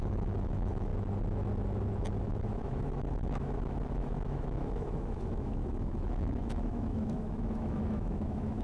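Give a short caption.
A BMW 120d's four-cylinder turbodiesel engine heard from inside the cabin while lapping a circuit, its note rising and falling with throttle and gear changes over steady road and tyre noise.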